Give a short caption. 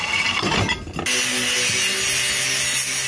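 Angle grinder running steadily against a steel square tube, a dense grinding hiss over a steady motor whine.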